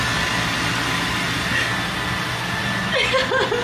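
Robot vacuum running with a steady hum, then a person laughing a few times near the end.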